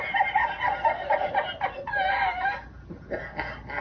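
A man laughing hard in high, wavering bursts, easing off near the end.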